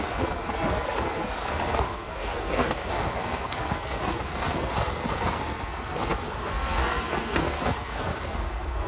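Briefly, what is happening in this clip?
Cabin noise of a 1969 Opel Commodore A's straight-six cruising on an open road: a steady engine drone over road and wind noise.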